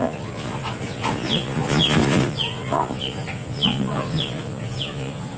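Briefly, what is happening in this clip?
Muscovy ducks in a pen.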